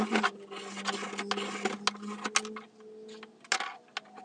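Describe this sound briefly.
Spokeshave blade shaving a wooden canoe stem.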